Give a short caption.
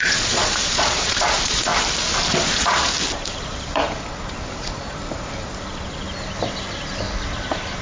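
Onions frying in hot fat in a wide steel pan.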